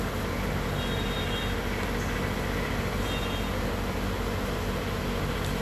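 Steady low hum of room background noise, even throughout, with two faint brief high tones, one about a second in and one about three seconds in.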